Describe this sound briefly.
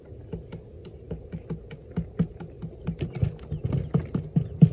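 Quail pecking at grain on hard dirt.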